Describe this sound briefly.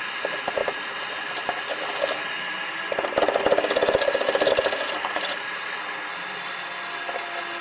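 Gas blowtorch hissing steadily while a metal paint scraper scrapes heat-softened underseal off a car's steel underbody in short, irregular strokes.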